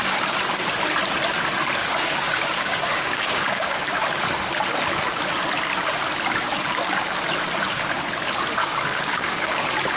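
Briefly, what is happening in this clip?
Shallow stream flowing steadily over rocks.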